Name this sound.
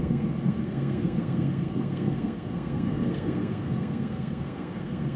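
thunder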